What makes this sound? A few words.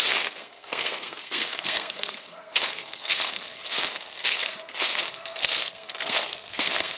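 footsteps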